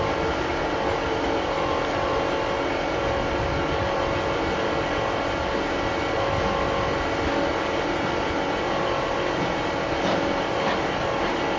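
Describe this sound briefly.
Diesel multiple unit standing at the platform with its engines idling: a steady, unchanging hum with several held tones.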